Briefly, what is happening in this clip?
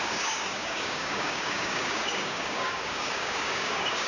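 Freight cars rolling past close by on a curve: steady wheel-on-rail noise with clicks from the rail joints and a few short, high wheel squeals from the curve.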